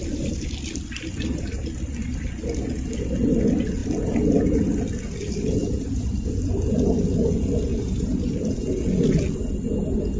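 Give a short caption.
Water running from a garden hose and splashing onto soil and plants, steady with some rise and fall.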